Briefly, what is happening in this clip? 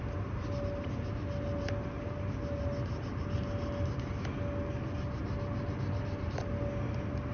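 Gray micro-mesh sanding pad rubbed by hand over a tobacco pipe stem, a faint steady scratchy rubbing with a few light clicks. A steady faint hum runs underneath.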